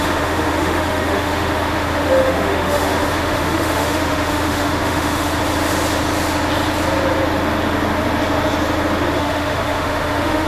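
Truck's diesel engine idling: a steady, even low drone.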